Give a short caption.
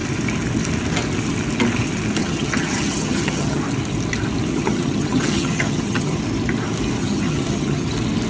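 Teriyaki sauce (soy sauce, sugar and water with garlic and ginger) simmering in a nonstick frying pan, bubbling and spitting with small pops over a steady low rumble.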